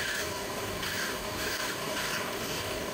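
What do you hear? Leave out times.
Fingertip rubbing across an iPad's glass touchscreen.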